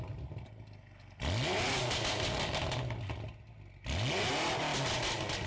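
BMW M5 F90's twin-turbo V8 breathing through catless downpipes and an Fi exhaust, revved in place: it idles, then is blipped sharply twice, about a second in and again about three and a half seconds in. Each rev holds loud for about two seconds before falling back to idle.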